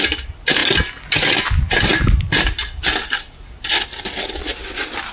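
Granular fertilizer being shaken out of its container and scattered around newly planted shrubs: an irregular series of short rattling bursts, roughly one every half second.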